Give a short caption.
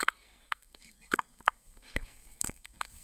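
Close-up ASMR mouth sounds: a quick, irregular run of small clicks and smacks.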